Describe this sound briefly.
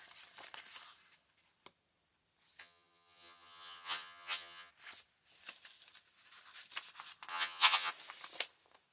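Pages of a handmade junk journal, scrapbook paper and card, rustling and flapping as they are turned and handled.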